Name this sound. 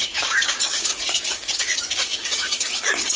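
cormorant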